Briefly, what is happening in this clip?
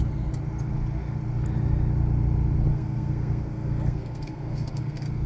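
A steady low motor drone runs throughout, with scattered sharp clicks and faint voices.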